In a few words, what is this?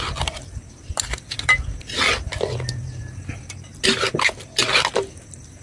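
dishes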